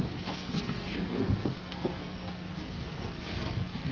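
Small scattered clicks and knocks of gear being handled on a pedal and effects table, over a steady amplifier hum.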